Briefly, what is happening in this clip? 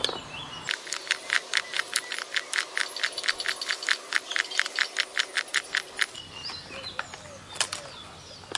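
Plastic trimmer-head spool turned by hand while winding nylon line onto it: scattered clicks.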